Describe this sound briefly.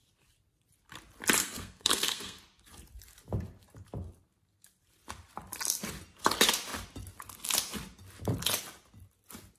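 Hands squeezing, pressing and stretching thick green slime in a glass bowl, making bursts of quick sticky clicks and squelches, with short silent pauses between the handfuls.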